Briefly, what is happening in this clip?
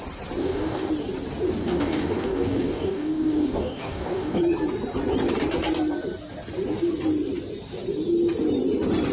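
Afghan domestic pigeons cooing over and over in low, warbling coos.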